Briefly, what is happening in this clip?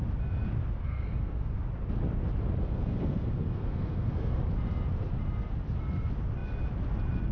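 Paraglider variometer beeping in short tones that change in pitch, the audio climb signal that the glider is rising in lift.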